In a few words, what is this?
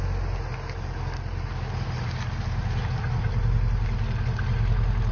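car engine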